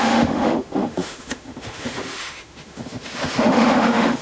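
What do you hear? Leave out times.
Cardboard shoebox being handled and turned in gloved hands.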